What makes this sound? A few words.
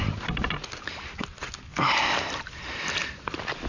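ice hole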